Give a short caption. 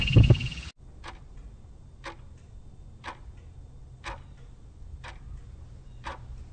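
A loud low rumbling sound with a steady high tone over it comes in two stretches.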